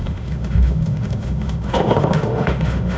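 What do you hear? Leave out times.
Stiff, putty-like homemade slime being kneaded and pulled by hand.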